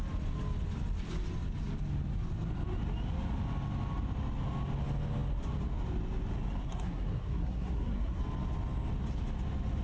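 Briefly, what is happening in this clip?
Irisbus Citelis Line city bus standing with its diesel engine idling and its cooling fan running strong. A loud whirring whine slowly rises and falls in pitch over a steady engine hum.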